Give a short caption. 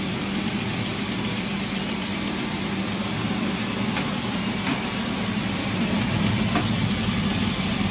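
Broken-wheat (dalia) machine with its shaking sieve running steadily.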